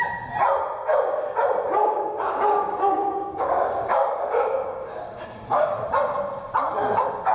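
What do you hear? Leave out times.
Several dogs barking over one another.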